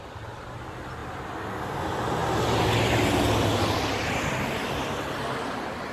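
A road vehicle passing on the street: engine and tyre noise swells to a peak about three seconds in, then fades away.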